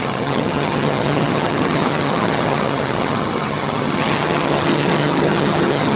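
Ocean waves washing ashore, a steady surf noise that swells twice. The second swell is the louder, peaking about five seconds in.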